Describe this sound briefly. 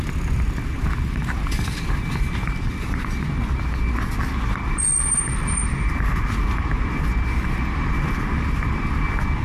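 Steady city road traffic, a continuous low rumble of passing cars and trucks.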